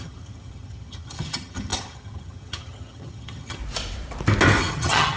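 Light scattered taps and clicks from handling and shimming a newly hung steel door in its frame, with two louder knocks near the end.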